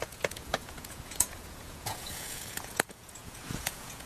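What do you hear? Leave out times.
Italian sausages sizzling on a grate over a Solo Stove Lite wood-burning backpacking stove, with frequent sharp crackles from the burning wood and a hiss that swells now and then.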